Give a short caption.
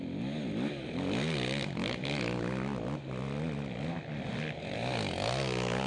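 Racing quad's engine, heard from a camera mounted on the machine, revving up and down again and again, with frequent knocks and rattles.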